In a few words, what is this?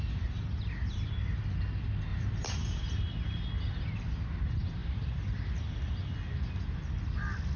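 golf club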